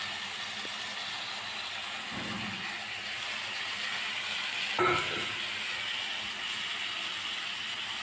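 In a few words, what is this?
utensil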